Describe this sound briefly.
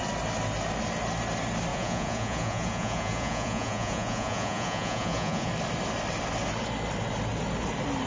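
Helicopter on the ground starting up.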